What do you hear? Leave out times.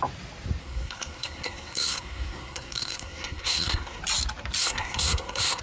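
Hand ratchet on a spark plug socket running a new spark plug into the cylinder head.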